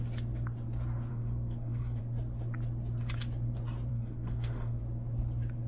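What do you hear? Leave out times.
Football trading cards being flipped through by hand and dealt onto a pile, making scattered light clicks and slides, over a steady low hum.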